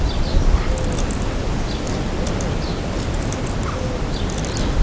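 Plastic clicking from a K'nex car's swinging-weight ratchet drive as it runs slowly on a draining supercapacitor, over a low rumble. Small birds chirp now and then in the background.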